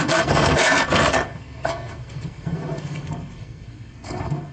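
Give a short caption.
A saw cutting through the sheet steel of a clothes-dryer door.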